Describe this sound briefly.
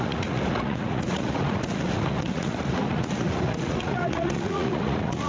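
Aerial fireworks display by Pirotecnia Valenciana: a dense, unbroken barrage of shell bursts and crackling.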